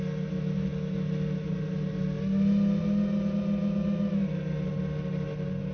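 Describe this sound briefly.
FPV quadcopter's electric motors and 5.1-inch propellers on a 4S battery, a steady multi-tone whine heard from the onboard camera, shifting up and down in pitch with throttle.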